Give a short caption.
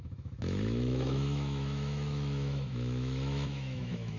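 An engine running steadily.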